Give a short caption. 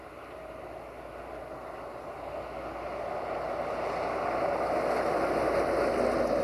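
A DB Cargo BR232 'Ludmilla' diesel locomotive with its freight train approaches and passes close by.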